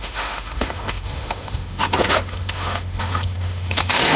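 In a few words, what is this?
trowel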